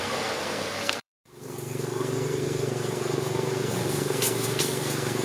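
A steady rushing noise, cut off abruptly about a second in, then a small engine running steadily at a constant pitch with a fast, even pulse.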